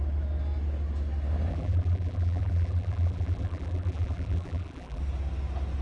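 Lxd2 narrow-gauge diesel locomotive approaching slowly, its engine a steady low drone that eases off briefly about five seconds in.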